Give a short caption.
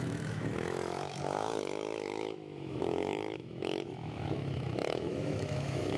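Utility four-wheel-drive quad bike (ATV) engines racing on a dirt track, revving up and down as the riders open and close the throttle, the pitch rising and falling over and over.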